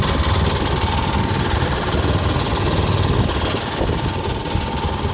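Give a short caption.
Sailboat's engine running steadily as the boat motors with its sails furled: an even low rumble with a faint steady whine above it.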